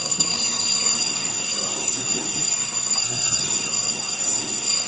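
A steady high-pitched whine made of several fixed tones, over a low wash of churning water and faint distant voices.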